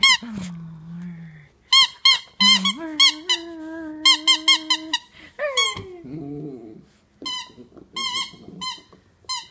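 Squeaky plush dog toys squeaked over and over in quick bursts of short, high squeaks, with a few longer, lower drawn-out squeak notes and one falling note about five and a half seconds in.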